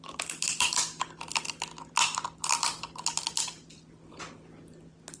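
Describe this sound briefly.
Close-up eating of crab legs.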